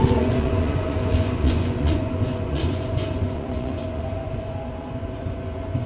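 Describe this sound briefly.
A pair of coupled Z26500 (TER 2N NG) double-deck electric multiple units pulling away from the platform. Wheels click over the rail joints under a steady motor whine that rises slowly in pitch as the train gathers speed.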